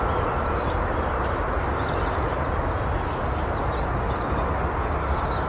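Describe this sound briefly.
Steady outdoor background rumble with faint, scattered chirps of small birds calling throughout.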